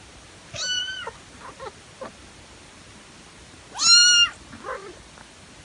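Tonkinese cat meowing twice: a short meow about half a second in, then a louder, longer one a little after three and a half seconds in. A few faint soft clicks fall between them.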